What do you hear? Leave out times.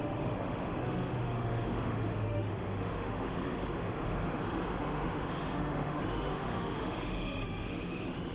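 Alstom Metropolis metro train running under a steady rumble.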